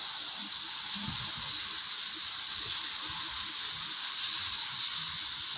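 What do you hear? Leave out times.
Lauki chila batter (grated bottle gourd and gram flour) sizzling in hot oil on a tava.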